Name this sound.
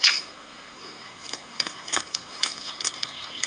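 tapping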